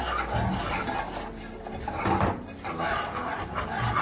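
Wire whisk stirring hot milk with basundi premix in a non-stick saucepan: a quick, irregular rattle and scrape of the wire loops against the pan's sides and base. It eases for a moment about one and a half seconds in, then picks up again with a sharper clink. The mix is stirred constantly so the cornflour in the premix does not stick to the pan.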